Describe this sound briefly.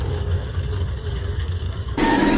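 Heng Long 1:16 scale RC Challenger 2 tank running, its sound unit playing a simulated tank engine over the whir of its drive motors and tracks. The sound changes abruptly several times as one driving clip cuts to the next.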